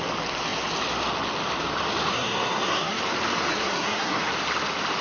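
Water from the Tyler Davidson Fountain's jets and spouts splashing steadily into its stone basin, a constant rush of falling water.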